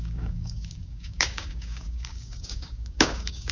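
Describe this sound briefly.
Dip-dyed Magking gym chalk blocks crushed and crumbled by hand: irregular sharp crunches and snaps over a soft, dry crumbling of chalk chunks and powder. The chalk is air-dried and crunchy yet soft.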